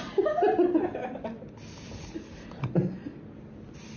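A dog's jaws snapping shut on a piece of popcorn, a short chomp right at the start, followed by a person's brief laugh. A few small clicks come about three seconds in.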